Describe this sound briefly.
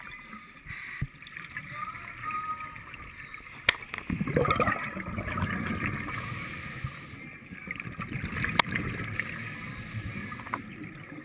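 Scuba diver breathing through a regulator underwater, heard through a camera housing.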